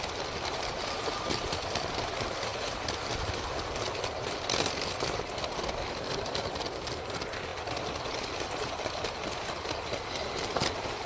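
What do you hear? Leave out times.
LEGO train running on plastic LEGO track: a steady rattle of its wheels and motor, with a few sharper clicks along the way.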